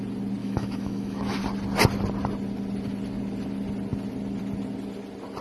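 Steady low electrical hum, with a few sharp clicks and faint scratchy rustles over it.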